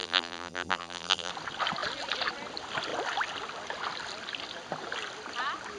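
Sea kayak paddling: paddle blades dipping and splashing irregularly, with water dripping and lapping against the hull.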